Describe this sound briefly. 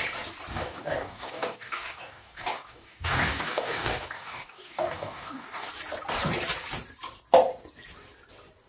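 Bath water splashing as a beagle puppy is rinsed in a bathtub.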